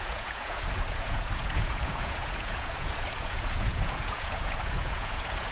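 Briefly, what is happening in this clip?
Small moorland stream running steadily over stones, a constant rushing babble, with wind buffeting the microphone in low rumbles.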